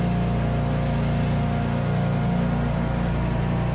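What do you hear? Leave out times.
John Deere stand-on commercial mower's engine running steadily at a constant pitch as the mower drives along.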